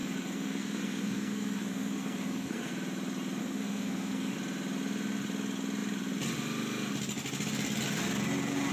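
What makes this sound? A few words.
lawn mower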